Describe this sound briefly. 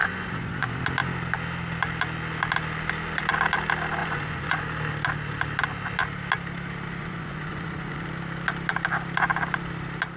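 Motorcycle engine running steadily at a low pitch, overlaid by frequent irregular sharp clicks and rattles from riding over a rough lane.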